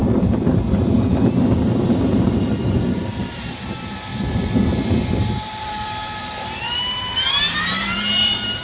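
Electric motor and propeller of a radio-control gyrocopter whining overhead, the pitch climbing about seven seconds in as the throttle is opened. A low rushing noise fills the first half.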